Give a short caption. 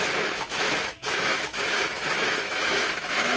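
Small electric dry grinder running loud, its blade grinding broken biscuits into crumbs.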